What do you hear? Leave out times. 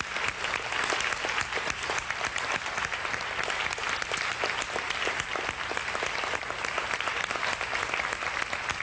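Theatre audience applauding steadily: a dense, even patter of many hands clapping that neither builds nor fades.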